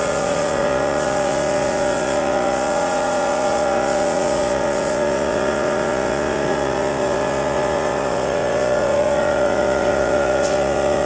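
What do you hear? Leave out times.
Steady machinery hum holding several fixed pitches.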